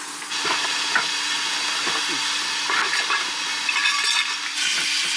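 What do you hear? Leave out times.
Vacuum cleaner running, a steady motor hum under loud suction hiss that changes abruptly several times as the nozzle is worked over surfaces.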